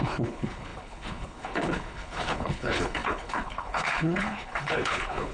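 Scattered knocks and clicks from a wooden wardrobe being handled, with brief indistinct voices.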